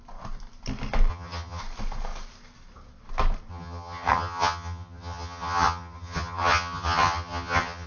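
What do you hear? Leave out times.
Cardboard trading-card hobby box being handled and opened and foil card packs lifted out of it.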